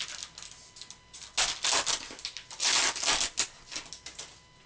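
Plastic wrapper of a trading-card pack rustling and crinkling as it is handled, in a few short bursts.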